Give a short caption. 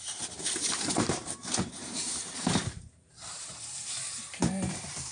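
A cardboard guitar shipping box being handled and opened: irregular scraping and rubbing of cardboard with knocks.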